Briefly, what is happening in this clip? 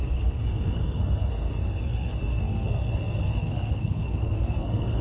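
Insects chirping steadily in a high, pulsing trill, with a lower trill that comes and goes.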